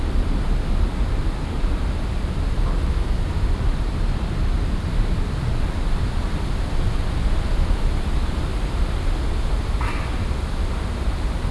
Heemstedestraat, Amsterdam, Netherlands - (293) Metro Platform above ground
Binaural recording of a metro platform above ground.
Recorded with Soundman OKM + Sony D100
Noord-Holland, Nederland, 15 September 2017, 16:44